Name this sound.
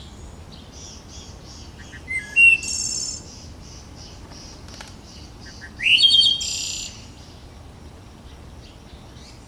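bird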